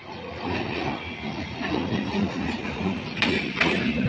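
Indian suburban electric multiple-unit (EMU) local train running past at speed, a steady rail rumble that builds over the first second. Near the end its wheels knock twice over rail joints.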